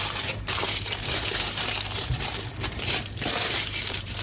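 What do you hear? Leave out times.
Aluminium foil crinkling and crackling as it is rolled, twisted and pressed around a filled tortilla wrap, with an irregular run of crackles and a few sharper clicks.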